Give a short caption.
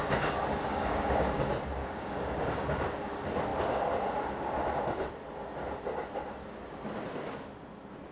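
Running noise of a JR East 215 series double-deck electric train, heard from inside the passenger car: a steady low rumble of wheels on rail.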